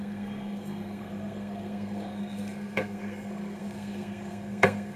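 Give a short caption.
A steel knife clicking against a ceramic plate while cutting soft roasted eggplant.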